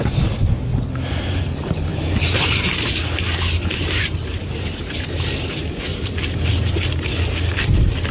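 Scraping and handling noises as a drain-cleaning flex shaft cable is fed by hand down a PVC drain riser, with scattered clicks over a low steady hum.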